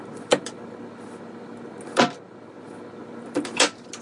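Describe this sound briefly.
Wire strippers cutting and stripping the ends of a power cord's insulated wires: a string of sharp, irregular clicks and snips.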